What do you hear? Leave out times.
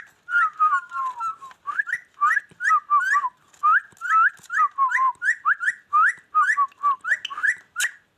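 Caged ringneck parakeet whistling and chattering.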